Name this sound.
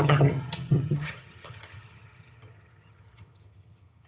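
wood lathe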